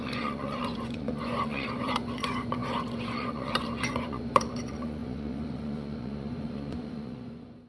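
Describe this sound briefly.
Spoon stirring hot chocolate in a ceramic mug, scraping round and clinking repeatedly against the sides.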